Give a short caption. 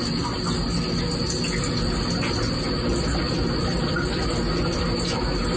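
Water running steadily from the hand-wash spout on top of a toilet tank into its small basin, the trickle that flows while the tank refills.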